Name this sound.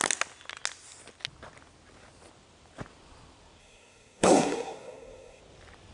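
bottle bursting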